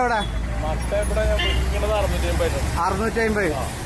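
Men talking in short bursts over a low, steady rumble that swells in the middle and fades about three seconds in.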